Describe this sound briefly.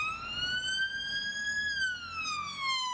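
UK ambulance-service emergency vehicle sirens.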